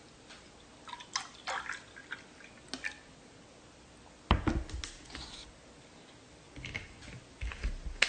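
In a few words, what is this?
liquid pouring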